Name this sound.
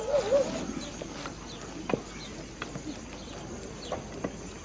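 livestock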